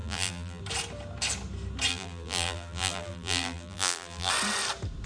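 Milwaukee cordless power tool working a bolt on a go-kart steering column: a string of ratcheting clicks about two a second, then a brief loud burst of the tool running about four seconds in.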